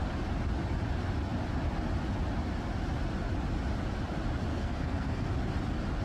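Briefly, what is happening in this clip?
Victoria Falls on the Zambezi River: the water pouring over the gorge makes a dense, steady rush.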